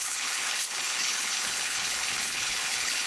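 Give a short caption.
Scattered metallic clicks and clinks from hand tools working on a rotary cutter's gearbox and blade bar, over a steady hiss.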